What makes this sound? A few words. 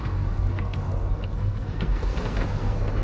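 sea waves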